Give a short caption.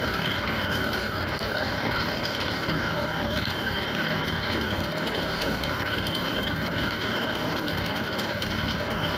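Small fishing boat's engine idling steadily, with a few faint clicks from hooks and line being handled on the gunwale.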